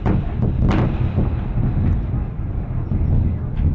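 Sonic booms from the 2013 Chelyabinsk meteor: a few sharp bangs in the first second and a half over a continuous low, rolling rumble.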